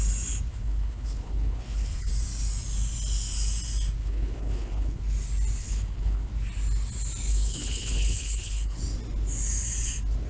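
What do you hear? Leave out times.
Pencil drawing long straight lines on paper.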